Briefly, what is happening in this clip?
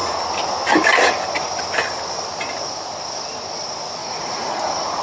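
Empty aluminium drink cans clinking and tapping as they are set into place in a column.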